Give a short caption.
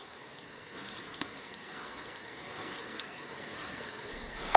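Crickets chirping: a steady high trill with fast regular pulses, as in a night ambience, broken by scattered sharp clicks.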